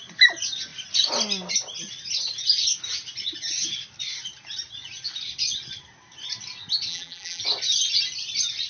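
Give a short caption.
Puppies play-fighting, with constant high squeaky chirping and scuffling.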